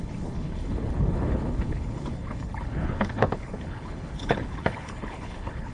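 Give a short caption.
Water sloshing against a kayak hull on open sea.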